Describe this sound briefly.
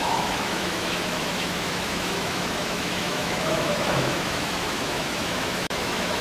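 Steady hiss of an indoor aviary's room ambience, with faint scattered chirps and distant murmurs.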